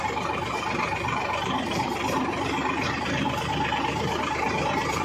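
Farm tractor's diesel engine running steadily while under way, heard from the driver's seat.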